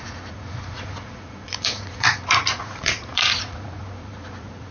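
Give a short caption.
Fineliner pens drawing on paper: faint scratchy strokes.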